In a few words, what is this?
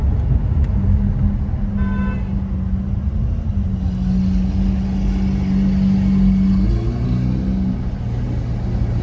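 car engine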